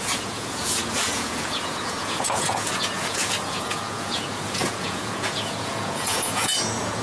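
A few scattered light clicks and taps from handling the opened-up engine of a small engine water pump, the loudest near the end, over a faint background.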